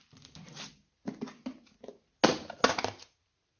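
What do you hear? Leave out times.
Hands squeezing, pressing and pulling apart thick slime studded with sprinkles and foam beads, making irregular sticky pops and crackles, with slime peeled out of plastic containers.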